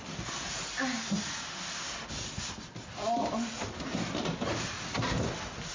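Styrofoam packing block rubbing and scraping against a cardboard box as it is pulled out by hand, with cardboard rustling and a few louder scrapes near the end.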